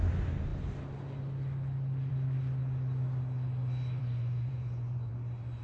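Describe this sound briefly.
A jet airliner's engines.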